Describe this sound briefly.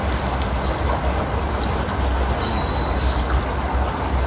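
Steady rush of a flowing river, with a low rumble underneath.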